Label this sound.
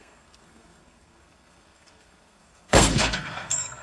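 gunshot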